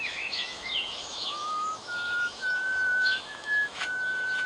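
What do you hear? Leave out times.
A person whistling a slow tune, held notes stepping up and down with small slides between them.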